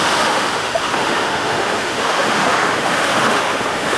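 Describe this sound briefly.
Small surf washing up and back on a sandy beach.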